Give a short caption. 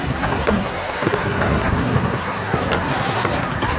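Three 3-inch firework shells fused together and set off on the ground.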